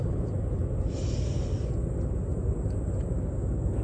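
Steady low rumble of harbour ambience at the quayside, with a brief soft hiss about a second in.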